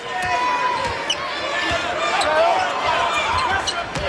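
A basketball dribbled on a hardwood court, with short high squeaks of sneakers, over the steady murmur of an arena crowd.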